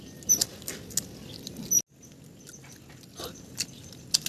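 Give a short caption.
Eating with the fingers: scattered short smacks and clicks of chewing and of picking fried fish and rice off a banana leaf.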